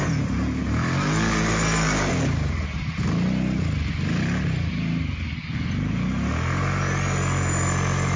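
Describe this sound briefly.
650 cc quad bike engine revving hard, its pitch rising and falling over and over as the throttle is worked while it spins donuts in loose dirt.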